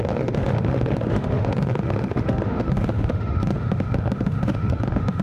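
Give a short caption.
Fireworks display: a dense, continuous barrage of aerial shells bursting and crackling, running together into a steady loud rumble.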